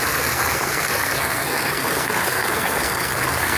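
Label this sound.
stream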